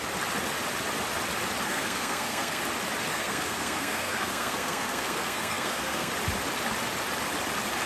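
Small mountain stream pouring over a rock ledge into a shallow pool: steady rushing and splashing water.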